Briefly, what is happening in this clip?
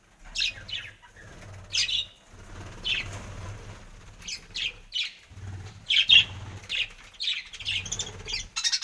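A flock of budgerigars chirping and chattering, a steady stream of short, high calls, with wings fluttering as more birds fly down to the seed dish.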